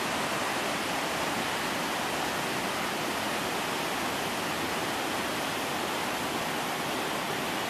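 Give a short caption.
The Ohanapecosh River rushing over rocks and shallow rapids.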